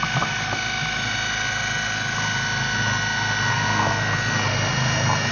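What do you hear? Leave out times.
KitchenAid food processor motor running steadily on high, shredding broccoli pressed down the feed tube. It gives a steady whine that steps up slightly in pitch a couple of times, with a few short knocks.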